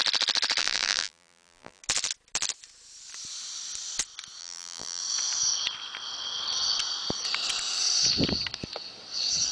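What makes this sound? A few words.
airsoft pistol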